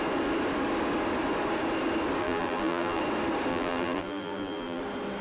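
Leaf blower starting up and running at full power: a loud, steady rush of air with a faint whine. About four seconds in it drops somewhat in level and a higher steady whine comes through.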